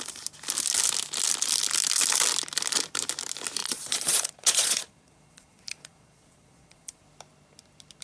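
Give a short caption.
Plastic packaging crinkling and rustling in irregular bursts as a plastic-wrapped set of cosmetic pencils is handled.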